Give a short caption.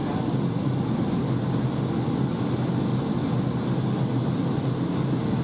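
Steady cabin noise inside a Boeing 757-200 in flight: the jet engines and rushing air heard through the fuselage as an even roar over a constant low hum.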